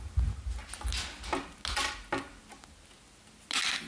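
Light clicks and taps of small objects being handled on a wooden tabletop, a few sharp ticks spaced about half a second apart, then a short, louder clatter near the end.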